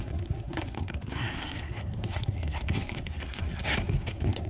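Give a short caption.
Dry sticks rustling and snapping as they are handled and pushed into the firebox of an adobe rocket stove, over the crackle and pops of the wood fire burning inside.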